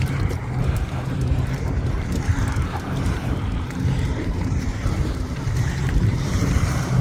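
Wind buffeting the phone's microphone over the steady low drone of a boat motor on the water. The drone fades in the middle and comes back stronger for the last few seconds.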